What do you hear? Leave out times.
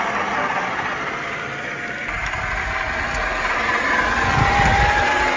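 Electric motor and gear drivetrain of a Traxxas TRX-4 RC crawler whining, its pitch rising and dipping with the throttle.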